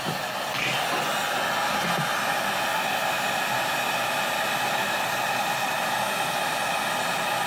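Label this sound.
heat gun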